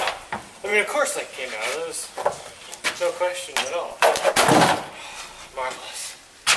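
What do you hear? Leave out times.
A string of sharp knocks, cracks and taps, with scraping in between, as a cured fiberglass shell is pried and worked free of its waxed mold and handled.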